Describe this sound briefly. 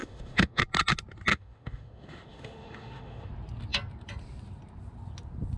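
Ratchet wrench and socket clicking and clinking on a bolt in the engine bay.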